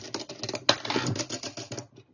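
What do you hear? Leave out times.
Metal parts of a chainsaw mill being handled and bolted together on a wooden workbench: long spells of rapid metallic clicking and rattling with scattered knocks.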